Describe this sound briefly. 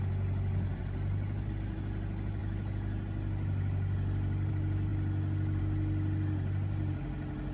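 The 2012 Bobcat S750 skid steer's 85 hp Kubota diesel engine running steadily. Its note shifts several times as the machine is driven and the loader arm raises and lowers the bucket.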